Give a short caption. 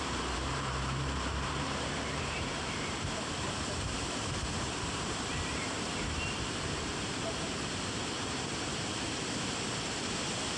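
Steady rushing noise of stormy weather outdoors.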